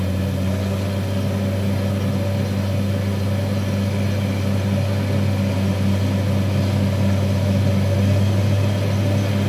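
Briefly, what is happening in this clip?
Crawler bulldozer's diesel engine running with a steady, even hum as the machine moves slowly along a dirt road.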